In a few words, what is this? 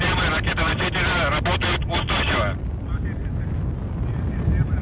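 radio voice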